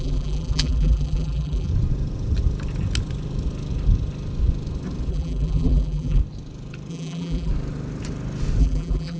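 Wind rumbling on the microphone over a steady low hum, with a few light clicks and taps as a welding cable and its connector are handled.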